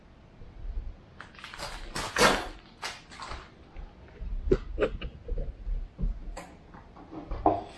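Handling noise from recording gear being moved about and set down on a concrete ledge: an irregular run of clicks, knocks and short rustles, starting about a second in.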